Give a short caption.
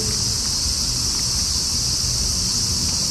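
Night insects chirring in a steady, unbroken high-pitched chorus, over a constant low rumble.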